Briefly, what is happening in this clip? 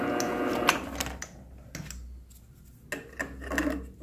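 Small benchtop metal lathe running with its chuck spinning as a washer is trimmed, a steady motor whine with several tones.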